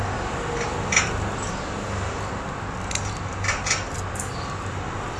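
A few brief, scattered high chirps and clicks from pet budgerigars in their cage, over a steady low hum.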